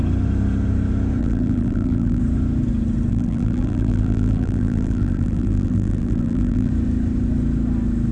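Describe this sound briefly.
ATV engine running under way, its pitch rising and falling with the throttle.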